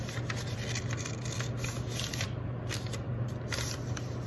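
A sheet of paper rustling and crackling as it is folded and creased by hand into a paper airplane, in short irregular crinkles over a steady low hum.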